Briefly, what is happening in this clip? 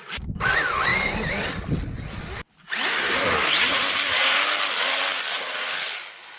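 Brushless electric motor of a 1/5-scale RC snowmobile whining under hard throttle, its long rubber track churning through deep powder snow, in three runs that stop and start abruptly.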